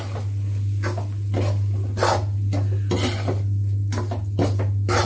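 Slotted metal spatula scraping and knocking against a metal pan while stirring coarse whole wheat flour in ghee, in short irregular strokes, over a steady low hum. This is the flour being turned as it starts to roast.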